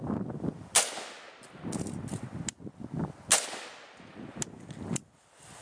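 Two loud rifle shots about two and a half seconds apart from an AR-15-type rifle with a stock A2 birdcage flash hider, with a few fainter sharp cracks in between and after.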